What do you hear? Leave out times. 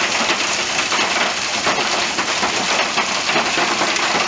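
Heavy rain from a thunderstorm pouring steadily, a dense, loud hiss of drops with many small pattering impacts.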